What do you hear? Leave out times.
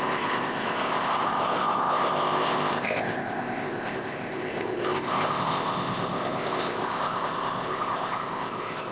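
A Tri-ang model train running past: a small electric locomotive motor whines steadily along with the rattle of wagon wheels on the track.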